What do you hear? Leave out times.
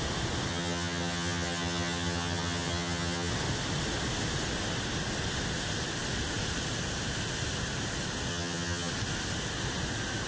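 Whitewater rapids of the Potomac River at Great Falls, a steady, unbroken rushing of water churning over the rocks.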